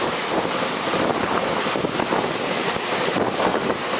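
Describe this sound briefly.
Twin WAM4 electric locomotives' horn sounding one long continuous blast as the container freight approaches.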